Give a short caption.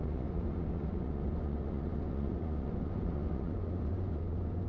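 Robinson R22 helicopter's piston engine and rotors running steadily as heard from inside the cockpit, a loud, even drone.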